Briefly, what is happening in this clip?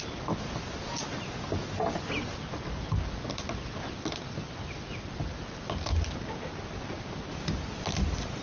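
Kitchen knife knocking against a round wooden chopping block while cutting garlic cloves: a dozen or more sharp knocks at uneven intervals.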